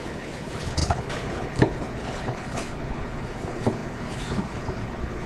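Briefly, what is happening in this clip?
Kitchen and dining clatter.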